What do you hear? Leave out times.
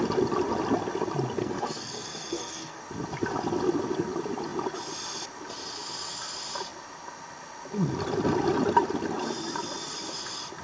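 Scuba diver breathing through a regulator underwater: a short hiss on each inhale alternates with a longer rush of bubbles on each exhale, about six breaths in all.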